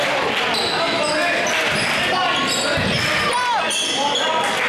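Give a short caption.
A basketball being dribbled on a hardwood gym floor amid constant indistinct spectator chatter and calls in a large echoing gym.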